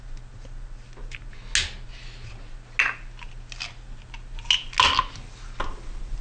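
Plastic prescription pill bottle being opened and handled on a counter: a few sharp plastic clicks and taps as the child-resistant cap comes off and is put down, the loudest about two-thirds of the way through.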